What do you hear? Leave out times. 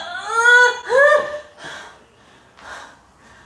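A woman's high-pitched pained cries, several in a row with the pitch sliding upward, as deep-tissue pressure is worked into her teres major.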